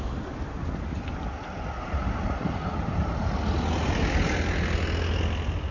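Road traffic: a vehicle passing, its tyre and engine noise swelling to a peak about four seconds in and then fading, over wind rumble on the microphone.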